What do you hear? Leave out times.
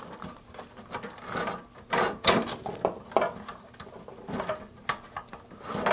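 Irregular small clicks and knocks of the fan power-cable plug connectors being pulled loose by hand inside a Synology DS920+ NAS chassis.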